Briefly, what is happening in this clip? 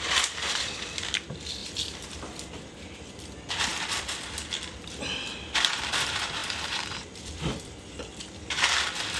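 Kitchen plating sounds.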